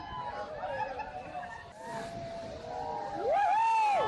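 A crowd shouting and whooping in many overlapping high calls, with one loud rising-and-falling whoop near the end, over a steady rush of water pouring through the dam's crest gates.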